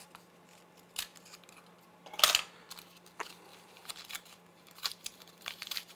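Scissors cutting open the foil wrapper of a roll of 120 film, then hands crinkling and tearing the wrapper. The sound is scattered snips and crackles, the loudest about two seconds in.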